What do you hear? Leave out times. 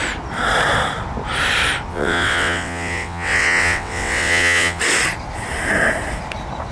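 Breathing close to the microphone.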